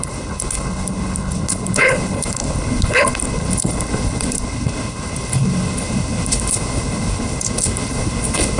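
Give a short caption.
Wood fire crackling faintly.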